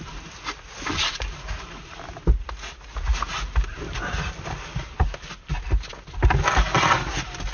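A man crawling through a cramped loft: irregular knocks and thuds of knees and hands on the boards and joists, with rustling of clothes and insulation and heavy breathing.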